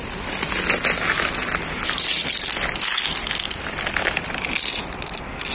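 Footsteps crunching on loose beach pebbles: a few irregular crunches, the strongest about two and a half, three and five seconds in.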